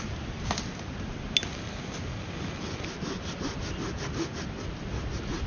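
Rhythmic scraping on dry kindling at a fire lay, about four or five strokes a second from about two seconds in, after two sharp clicks. Low wind rumble on the microphone underneath.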